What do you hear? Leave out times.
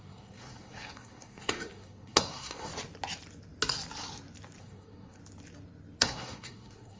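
A metal spatula scrapes and clanks against a steel wok during stir-frying, over a light sizzle of beef frying.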